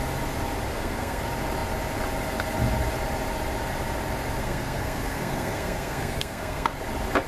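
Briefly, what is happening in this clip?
Steady mechanical hum with a low rumble throughout.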